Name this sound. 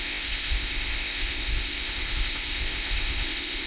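snowmobile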